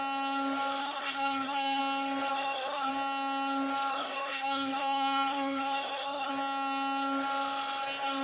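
CNC router spindle running at speed, its end mill cutting a pocket into a timber block: a steady high-pitched whine over the rasp of the cutter in the wood, swelling and easing about once a second as the cut goes on.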